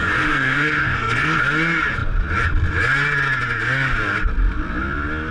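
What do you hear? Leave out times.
Dirt bike engine heard from the rider's helmet.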